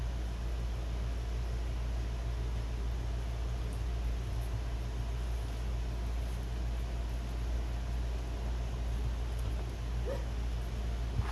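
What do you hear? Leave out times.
Newborn puppies with their mother in a whelping crate.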